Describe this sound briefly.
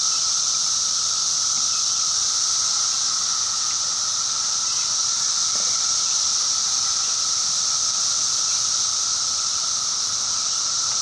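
Chorus of 17-year periodical cicadas: a steady, unbroken, high-pitched drone with a lower, fainter steady tone beneath it.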